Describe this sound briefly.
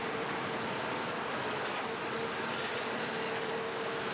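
Cat 374 long-front demolition excavator at work: its Cat C15 ACERT diesel engine and hydraulics run steadily with a hum that comes and goes, over a constant din of concrete being broken and rubble crunching. Two sharp cracks stand out, about a third and just over half way through.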